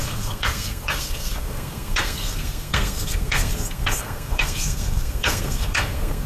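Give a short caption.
Chalk writing on a blackboard.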